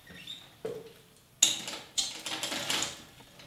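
Rattan sofa creaking and clothes rustling as a man shifts his weight and leans over on it: a knock about half a second in, then a louder stretch of creaks and rustles for about a second and a half.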